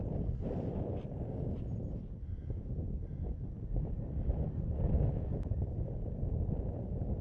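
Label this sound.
wind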